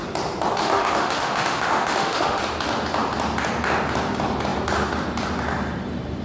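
A small group clapping, a dense patter of hand claps that builds in the first second and then holds steady.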